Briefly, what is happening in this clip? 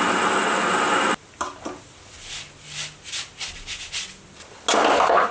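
Sieg X2.7L mini mill drilling into cast iron: the motor and the cutting run steadily.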